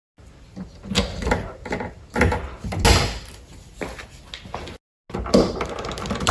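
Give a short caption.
Hand-tool work on electrical wiring: copper conductors and red-handled wire strippers clicking and scraping against a metal electrical box, in irregular short clicks.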